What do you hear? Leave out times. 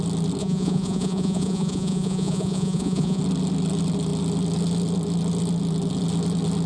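Lamborghini Diablo SV-R's V12 through its open twin exhaust pipes.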